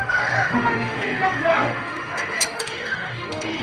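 A bird calling in the background, drawn out and pitched, over a few light metallic clicks in the second half.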